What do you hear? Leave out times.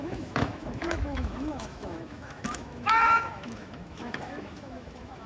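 Rattan weapons striking armour and shields in an SCA armoured combat bout: irregular sharp knocks throughout, over a bed of spectator chatter.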